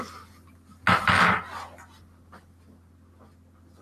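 A short clatter about a second in, followed by a few faint ticks, over a low steady hum.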